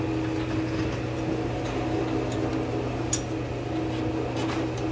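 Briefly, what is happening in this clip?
Steady workshop machinery hum. Over it come sharp metal clinks.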